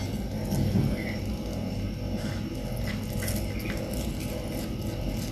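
A single light clink of a glass dish on a tiled floor about a third of half a second in, then a few faint small clicks as a cat eats and licks food from a hand.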